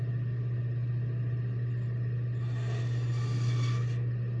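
Bandsaw running with a steady motor hum. About two and a half seconds in, the blade, tilted to 45 degrees, bites into a small piece of wood with a hissy rasp that lasts about a second and a half before it stops.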